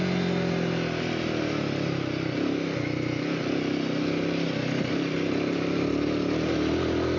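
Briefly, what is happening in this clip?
Royal Enfield Himalayan 450's single-cylinder engine running under a rider's changing throttle on a dirt trail. Its note rises and falls as the throttle opens and closes, over a steady rushing noise.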